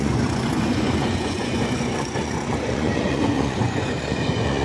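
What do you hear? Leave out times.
Two Class 37 diesel locomotives of a Network Rail test train passing close under power, their English Electric V12 engines throttled up, with wheels clattering over the rail joints.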